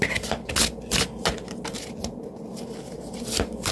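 Tarot deck being shuffled by hand: a quick run of sharp card snaps in the first second and a half, sparser flicks after, then a louder burst of shuffling near the end.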